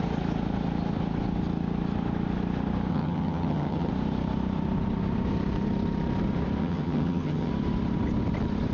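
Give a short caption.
Go-kart engine running under load, heard close up from on board the kart.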